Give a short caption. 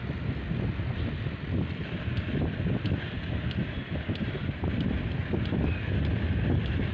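Wind rushing over the microphone of a camera mounted on a moving bicycle: a loud, gusting rumble that rises and falls as the bike rides along.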